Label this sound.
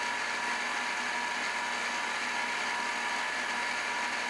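milling machine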